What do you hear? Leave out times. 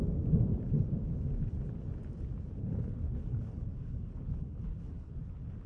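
Thunder with its bass boosted: a deep rolling rumble that slowly dies away.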